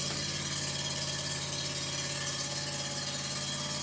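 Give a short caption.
Wright stand-on mower's Kawasaki engine running steadily at close range while the mower is driven slowly forward into the trailer lock.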